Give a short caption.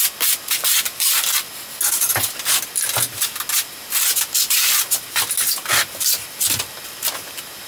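Steel notched trowel scraping and combing thinset mortar, in many short, quick scraping strokes that come in clusters.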